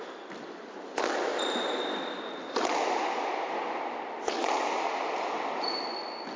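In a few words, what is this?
squash ball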